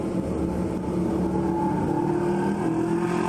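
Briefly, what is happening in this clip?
Yamaha XJ6 motorcycle's inline-four engine riding through town.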